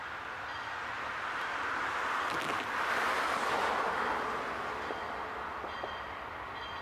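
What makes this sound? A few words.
crossing bell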